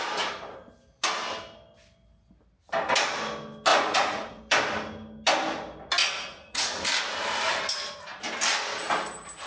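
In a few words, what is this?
impact driver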